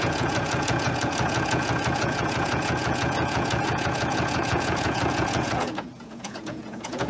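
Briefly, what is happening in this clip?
Electric sewing machine top-stitching through layered cotton fabric: a fast, even rattle of needle strokes over the motor's whine.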